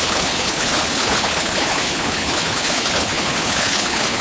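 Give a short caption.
Steady static hiss, even across all pitches with no tone or rhythm in it, cutting in abruptly and holding at one level.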